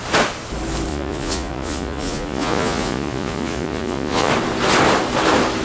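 A plastic tarpaulin rustling and swishing as it is pulled off a stall cover and gathered up. There are a few sharp swishes at the start and a cluster of them about two-thirds of the way through.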